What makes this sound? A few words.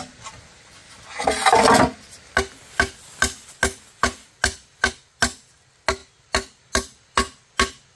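bamboo knocking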